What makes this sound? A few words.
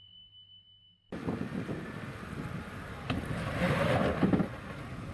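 ding, car engine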